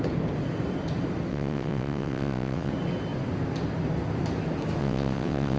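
Steady low hum and rumble of a tram stop with a tram on the tracks, heard through the glass platform screen doors, with a few faint clicks.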